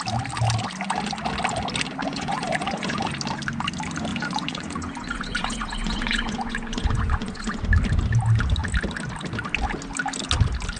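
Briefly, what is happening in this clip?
Water lapping and trickling against the hull of a slowly moving bass boat, with a few soft low thumps.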